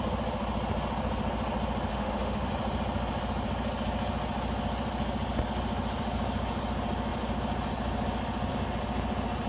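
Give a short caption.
Diesel truck engine idling steadily with a deep, even throb.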